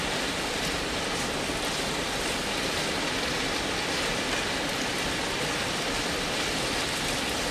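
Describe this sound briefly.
Pasta boiling in a pot on a camp stove: a steady hissing rush of burner and bubbling water.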